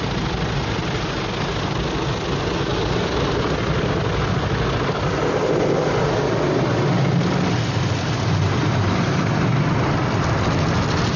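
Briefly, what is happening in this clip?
Automatic car wash's spinning cloth brushes beating on the windshield and roof, with water spraying over the glass, heard from inside the car.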